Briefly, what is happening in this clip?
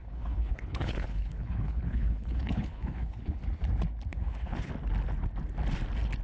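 Surf water churning and rushing over a GoPro held at the water line in broken waves.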